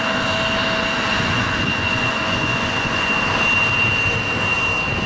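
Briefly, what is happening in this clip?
Airbus A320-family airliner on final approach, its jet engines giving a steady whine with a high tone and a lower tone held over a wide rush.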